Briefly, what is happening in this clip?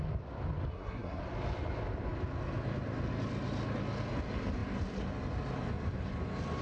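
Diesel engines of two BNSF freight locomotives running at speed, a steady deep drone.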